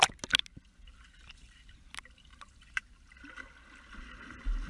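Pool water splashing at the surface, then the muffled sound of a swimming pool heard with the camera underwater, with scattered clicks and a loud low rumble near the end.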